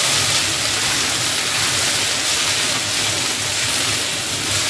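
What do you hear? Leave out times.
Chicken, black mushrooms, potatoes and peppers sizzling in a stone-coated nonstick frying pan while being stirred with a wooden spatula.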